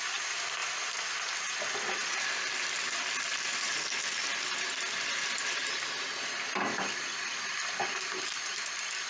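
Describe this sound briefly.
Oil in a stainless steel pot on a gas stove, giving a steady hiss and sizzle.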